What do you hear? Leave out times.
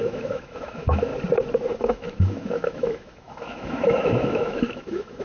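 Seawater sloshing and gurgling around a camera held just under the surface, heard muffled as if underwater.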